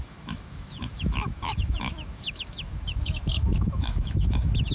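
Baby chicks peeping: many short, high cheeps in quick succession, over low grunts from a pig.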